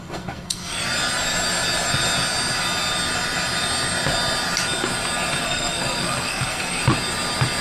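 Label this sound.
heat gun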